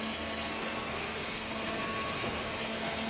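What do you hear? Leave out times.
Hydraulic OCC baler and its cardboard feed conveyor running: a steady mechanical drone with a low hum, cardboard being fed into the hopper.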